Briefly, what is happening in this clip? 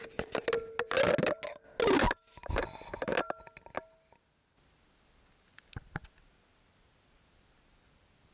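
Handling noise: the camera is grabbed and moved, its body rubbing and knocking against hands and hard objects.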